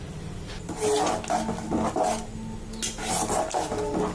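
A steel spoon scraping in a series of short strokes against a tea strainer and an aluminium pot as jaggery syrup is strained into cooked rice and stirred in.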